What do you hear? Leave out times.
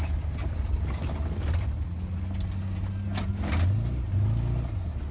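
Vehicle engine running steadily as it drives a rough dirt track, heard from inside the cab, with scattered knocks and rattles from the bumpy ground.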